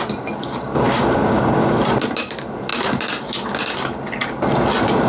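Small clicks and clinks of chopsticks and hard whelk shells knocking on ceramic plates, bunched into a quick run of sharp taps about two to four seconds in.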